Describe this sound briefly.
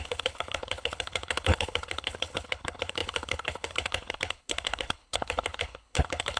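Typing sound test on a capsunlocked CU65 65% hot-swap mechanical keyboard with Durock L7 linear switches on 62 g springs, Durock V2 stabilizers and PBT keycaps: a fast, continuous run of key clacks.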